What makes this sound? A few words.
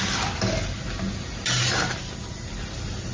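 stirring spatula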